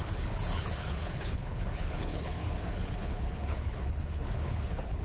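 Hopper freight cars rolling past on the rails. Their steel wheels give a steady rumble with clicks over the rail joints and a faint thin squeal.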